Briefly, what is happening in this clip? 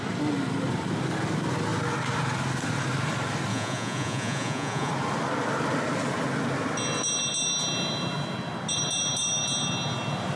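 Steady outdoor background rumble and hiss.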